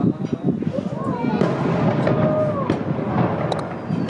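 Fireworks going off: several sharp bangs, the loudest about one and a half seconds in, over the chatter of a crowd of onlookers.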